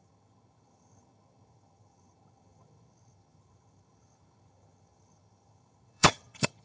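Hatsan Flash Pup .22 PCP air rifle firing a single shot, a sharp crack about two-thirds of the way in, followed less than half a second later by a second short crack.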